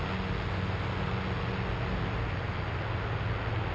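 Airtime Cygnet amphibious trike in flight: its pusher engine and propeller give a steady drone, under a heavy rush of wind on the microphone.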